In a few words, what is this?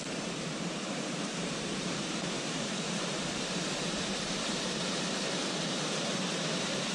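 waterfall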